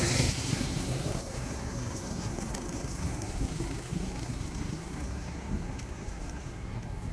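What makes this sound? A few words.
motorcycle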